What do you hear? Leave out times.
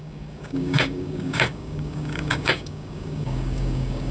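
Kitchen knife cutting broccoli florets on a wooden chopping board: a run of sharp knocks of the blade on the board.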